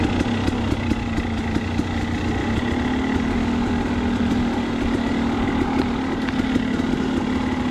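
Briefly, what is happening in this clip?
KTM 250 XC single-cylinder two-stroke dirt bike engine running under changing throttle, its pitch rising and falling.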